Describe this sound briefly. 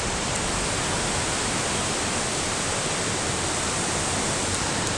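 Waterfall cascading over rocks: a steady rush of water.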